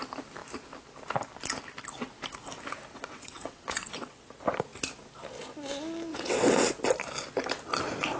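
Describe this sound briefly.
A person chewing and biting mouthfuls of tteokbokki and pizza: a run of small sharp mouth clicks, with several louder noisy stretches of chewing along the way.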